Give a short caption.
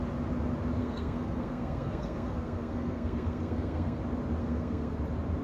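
Montreal metro train running at speed through a tunnel, heard from inside the car: the steady rumble of its rubber-tyred running gear with a steady low hum.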